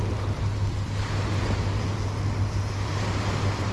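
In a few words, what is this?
surf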